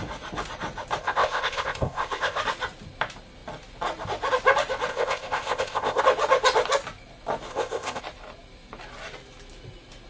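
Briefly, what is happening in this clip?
Wood chisel paring protruding dowel ends flush on a rubberwood rail.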